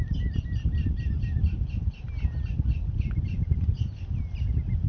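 Birds calling: a fast series of short repeated notes, about four a second, overlapping at first with a run of lower slurred notes. Behind them is a steady low rumble.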